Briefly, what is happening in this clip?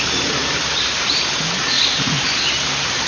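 Steady rush of a small waterfall.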